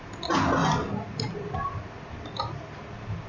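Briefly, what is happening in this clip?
Computer mouse clicking several times at irregular intervals, placing the points of a curve.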